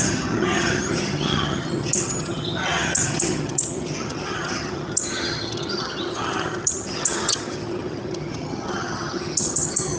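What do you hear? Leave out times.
Wild woodland birds calling, with many short, sharp, high-pitched chirps scattered irregularly throughout over a faint steady low hum.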